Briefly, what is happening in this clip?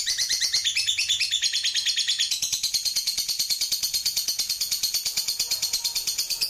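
Lovebird giving a few short calls.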